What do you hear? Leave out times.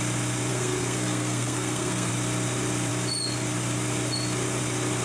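Chevrolet small-block V8 in a C3 Corvette idling steadily while cold, running on its electric choke as the choke plate warms and opens.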